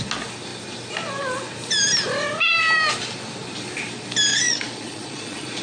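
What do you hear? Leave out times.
Ragdoll kittens mewing: several short, high-pitched mews.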